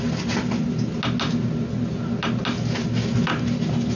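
Small plastic buttons on a voltage relay being pressed, about five short clicks in loose pairs, over a faint steady hum.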